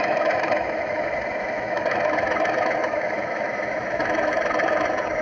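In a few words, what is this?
model locomotive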